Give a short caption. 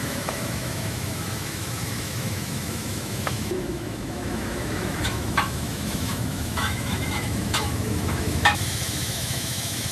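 Noodles frying on a large flat iron griddle, a steady sizzle.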